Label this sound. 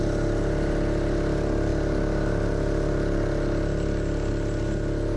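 jet kayak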